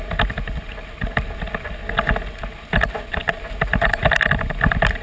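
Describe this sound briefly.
Pickup truck driving over a rough dirt track, heard through a camera mounted low on its side: tyre and road noise mixed with wind on the microphone and uneven knocks and rattles from bumps. Several louder jolts come at irregular times.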